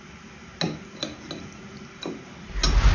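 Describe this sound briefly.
Clinks and scrapes of tableware as dessert is served with ice cream.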